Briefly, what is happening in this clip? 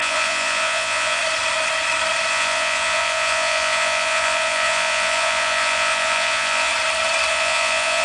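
Two electric linear actuators extending together, their motors and gearing running with a steady whine as they raise a two-stage TV lift. The whine starts suddenly at the outset and holds steady.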